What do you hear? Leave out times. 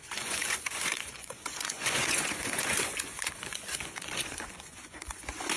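Thin black plastic sheeting rustling and crinkling as it is handled and pulled back by hand, with dry sugarcane straw crackling beneath it, in irregular bursts.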